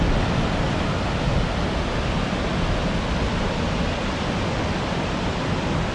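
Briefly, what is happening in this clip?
Steady rushing of a mountain stream and waterfall in spate, swollen by a night of rain.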